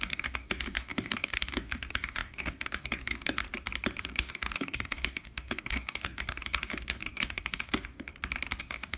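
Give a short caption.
Fast, continuous typing on a Xinmeng X87 gasket-mounted mechanical keyboard fitted with Kailh Crystal Burgundy switches: a dense stream of key clacks, broken only by a few brief pauses.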